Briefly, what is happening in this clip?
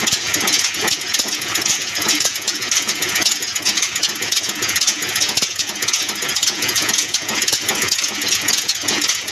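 Old black stationary diesel engine running steadily, its large flywheels and flat drive belt turning, with a rapid, even clatter.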